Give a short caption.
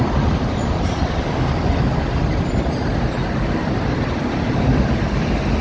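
Steady low rumble of road traffic on the flyover overhead, with a few faint clicks.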